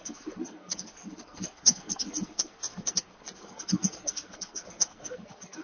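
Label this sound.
clicks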